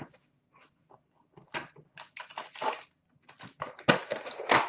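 Foil trading-card pack wrapper and cardboard box handled by hand: irregular crinkling, rustling and tearing as a hockey card pack is torn open, loudest near the end.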